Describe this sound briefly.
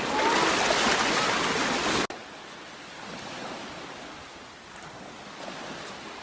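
Sea waves washing and splashing around rocks in shallow water, an uneven rushing that swells and falls.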